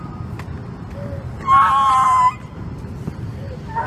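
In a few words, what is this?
person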